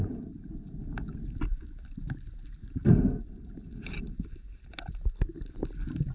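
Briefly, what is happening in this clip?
Underwater sound heard through a camera housing: a muffled low water rumble with gurgling and many irregular sharp clicks and knocks.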